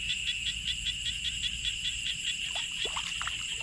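Frogs and insects calling in a steady chorus: a continuous high trill with a rapid pulsed call repeating about five times a second.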